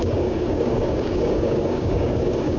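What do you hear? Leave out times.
Wind rushing over the microphone of an action camera on a road bike moving at about 33 km/h: a steady, low rumbling noise with a faint tyre-on-road hum beneath it.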